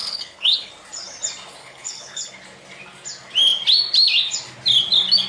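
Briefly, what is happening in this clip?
Tledekan (blue flycatcher) singing: loud, rapid, high-pitched chirping and squeaky phrases in repeated bursts.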